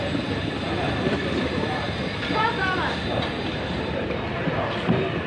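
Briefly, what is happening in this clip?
Steady din of a busy food market crowd, with many voices talking at once and no one voice standing out.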